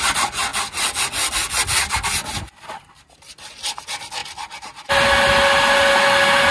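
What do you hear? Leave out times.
Rusty steel truck frame being scraped down by hand in quick, even strokes to prepare it for paint.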